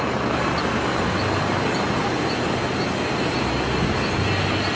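Boeing 727-200's three Pratt & Whitney JT8D turbofans at takeoff power as the jet accelerates down the runway: a steady jet noise, growing slightly louder near the end.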